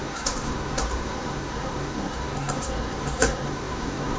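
A few scattered keystrokes and clicks on a computer keyboard, spread out rather than continuous typing, with one louder click about three and a half seconds in. Under them runs a steady background hiss with faint constant tones.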